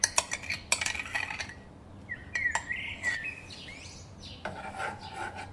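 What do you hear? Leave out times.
A metal spoon stirring vigorously in a nonstick saucepan, scraping and clicking rapidly against the bottom and sides as a thickening custard-like mixture is worked smooth. Birds chirp now and then in the background.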